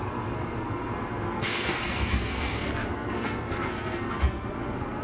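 Inside a 117 series 300-subseries electric train car at a station stop: a burst of compressed-air hiss about two seconds in, lasting about a second, then a single low thump, over the car's steady equipment hum. These are the doors closing just after the door warning, before departure.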